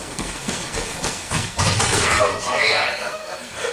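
Bare feet slapping and bodies thudding on judo mats, with the heaviest thud about two seconds in, over background voices.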